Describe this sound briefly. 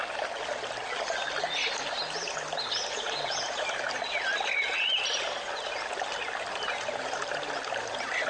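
Small rocky forest stream pouring over a boulder in a steady rush of water.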